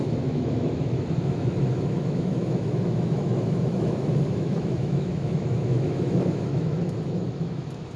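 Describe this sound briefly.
Car wash dryer blowers blowing air over the car, heard from inside the cabin: a loud, steady rush of air with a deep hum.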